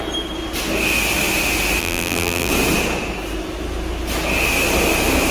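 Compressed-air blow gun hissing in two long bursts of about two and a half seconds each, with a steady whistle running through each burst, starting about half a second in and again near the end. A steady low hum runs underneath.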